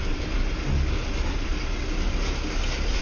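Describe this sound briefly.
Steady diesel engine and road noise heard inside the cab of a moving bus.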